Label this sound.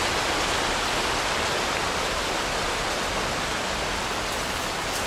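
river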